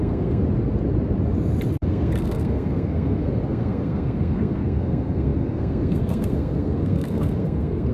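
Steady low rush of beach wind and distant surf, with a few faint soft ticks of wet sand slurry dripping from a hand onto the sand towers. The sound cuts out for an instant about two seconds in.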